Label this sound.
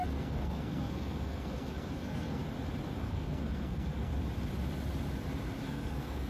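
tow truck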